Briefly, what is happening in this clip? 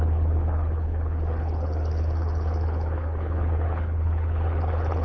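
UH-60 Black Hawk helicopter flying low overhead.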